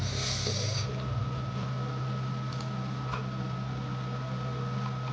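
A steady low hum with a faint, thin higher tone above it. A brief rustle comes about half a second to half a second in, and a few faint ticks follow.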